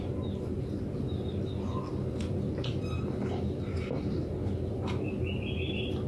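Small birds chirping now and then over a steady low hum, with soft clicks from fingers picking at rice and fish, and one sharp tap a little past halfway.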